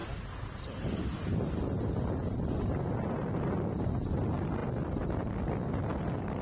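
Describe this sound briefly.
Wind rushing over the microphone while riding a motorcycle.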